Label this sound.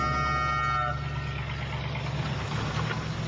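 car horn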